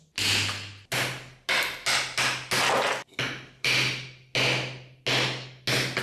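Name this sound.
axe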